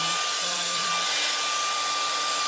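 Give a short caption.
Hair dryer running steadily: a loud, even rush of blown air with a steady high whine from its motor.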